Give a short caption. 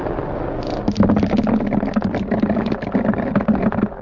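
Glass marbles clicking together a few times.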